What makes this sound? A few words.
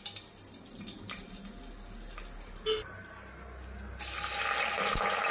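frying oil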